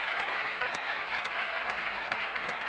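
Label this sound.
applause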